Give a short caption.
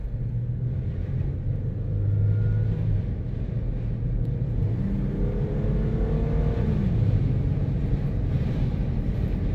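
Car driving on a highway, heard from inside the cabin: a steady low rumble of road and engine noise.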